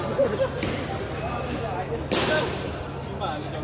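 Table tennis balls clicking on tables and bats over the voices of a busy sports hall, with one sharp crack about two seconds in.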